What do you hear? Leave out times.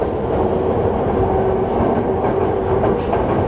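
Mitsubishi GTO-VVVF inverter and traction motors of a Yokohama Municipal Subway 3000A car, heard from inside the car under way.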